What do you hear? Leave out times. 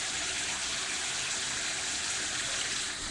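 Bathroom sink tap running steadily into the basin.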